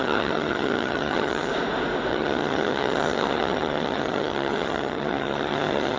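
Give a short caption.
R179 subway train pulling out of the station.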